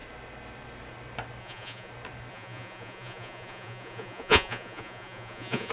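Plastic parts of a pet drinking fountain being handled: scattered light clicks and taps, with one louder knock about four and a half seconds in, then a quick run of clicks and plastic-wrap rustling near the end.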